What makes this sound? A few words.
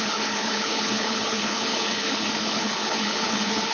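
router and vacuum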